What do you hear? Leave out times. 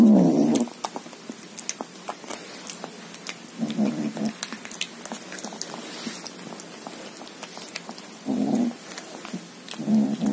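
A hungry ginger kitten eating food from a plastic bowl, with quick wet chewing and smacking clicks throughout. Four short low rumbles come from the kitten as it eats.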